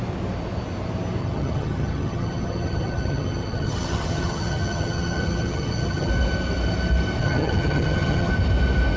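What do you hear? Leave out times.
Hankyu electric train getting under way and running.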